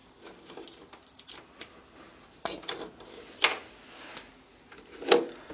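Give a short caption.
Handling noise from cables and connectors: scattered rustling, rubbing and light clicks as wires are fitted into a screw terminal block and plugged into a DVR.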